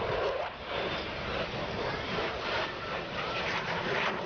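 Jet engines of a four-ship diamond formation of F-16 Fighting Falcons flying a display pass, heard from the ground as steady, loud jet noise.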